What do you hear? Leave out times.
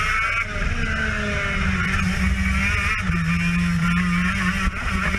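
TM KZ10B 125cc two-stroke shifter kart engine at racing speed, heard onboard.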